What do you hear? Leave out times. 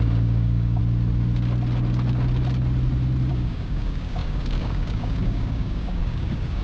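Heavy rain falling and pattering on surfaces.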